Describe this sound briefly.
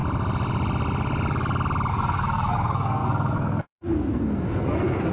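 Motorcycle engine running at road speed, with wind rushing over the microphone.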